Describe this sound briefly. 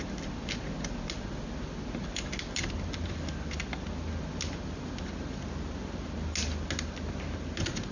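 Plastic clicks and rattles of a laptop keyboard and case being handled.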